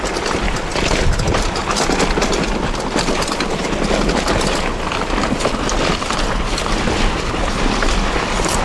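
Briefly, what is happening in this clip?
Wind rushing over an action camera's microphone during a bike ride, with a steady low rumble and frequent irregular rattles and knocks.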